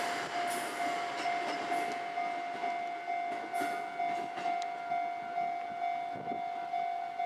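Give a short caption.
A three-car KiHa 11 diesel railcar train rolls slowly past.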